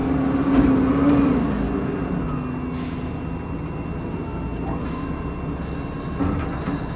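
Garbage truck engine running steadily, with a pitched tone that drops about one and a half seconds in and two short hisses around two and a half and four and a half seconds in.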